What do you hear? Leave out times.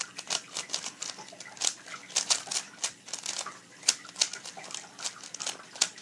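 Plastic 3x3 speed cube being twisted quickly by hand.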